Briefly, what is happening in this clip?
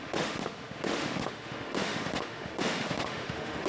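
A 30-shot 500-gram consumer firework cake (Great Grizzly 'Ben Drankin'') firing.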